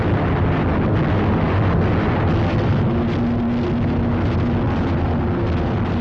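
Steady, dense roar of an air-battle soundtrack: aircraft engines droning under continuous anti-aircraft gunfire and shell bursts.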